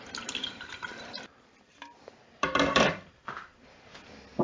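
Mashed watermelon pulp sliding wetly out of a bowl into a metal strainer. After a break, a louder clatter comes about two and a half seconds in as the metal strainer is handled, and a smaller knock follows near the end.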